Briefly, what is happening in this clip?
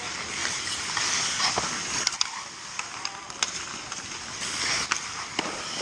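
Ice hockey skates scraping and carving the ice in repeated strokes.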